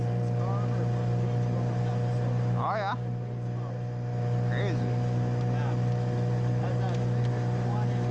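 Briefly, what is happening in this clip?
A small boat's outboard motor running steadily at cruising speed, a loud constant engine drone.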